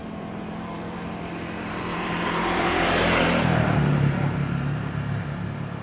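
A motor vehicle passing close by: its engine and rushing noise swell to a peak about three seconds in, the engine note drops in pitch as it goes past, then it fades.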